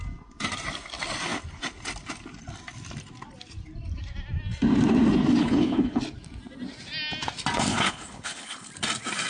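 Sheep or goat-type livestock bleating, including one quavering call a little over six and a half seconds in. The loudest sound is a rough, harsh one about halfway through that lasts over a second.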